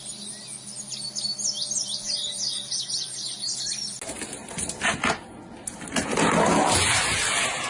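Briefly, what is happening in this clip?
Wild birds chirping in short clusters of quick high calls over a faint, steady outdoor background.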